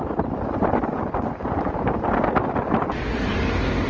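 Road and wind noise of a car driving along, heard from inside with wind buffeting the microphone. About three seconds in it cuts to a steadier background hum.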